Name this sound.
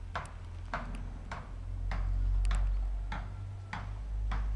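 footsteps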